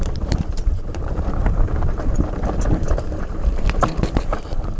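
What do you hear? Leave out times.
Scott Spark full-suspension mountain bike riding down a rocky, loose trail: tyres crunching over stones, with frequent irregular clicks and knocks from the bike rattling over bumps, over a steady wind rumble on the microphone.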